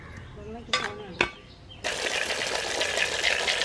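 Water pouring and splashing onto two giant freshwater prawns in a plastic tray. It starts suddenly about halfway through and keeps up steadily. Two sharp knocks come before it.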